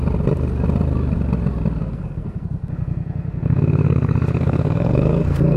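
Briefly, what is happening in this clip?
Yamaha XSR700 parallel-twin engine through a Shark SRC 4 aftermarket silencer, accelerating through the gears.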